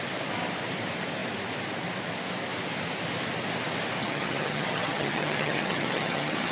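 Hurricane-force wind blowing through coconut palms: a steady, even rushing noise with no let-up.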